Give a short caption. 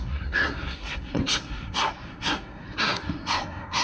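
A man panting hard through a set of Navy SEAL burpees.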